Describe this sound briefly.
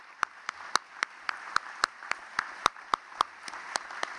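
Congregation applauding.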